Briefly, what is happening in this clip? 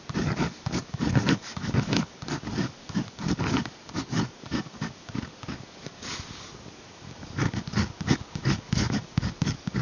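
Ballpoint pen writing Japanese handwriting on paper: a dense run of short scratching strokes.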